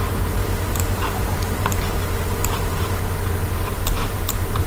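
A handful of sparse, faint computer mouse clicks over a steady low hum.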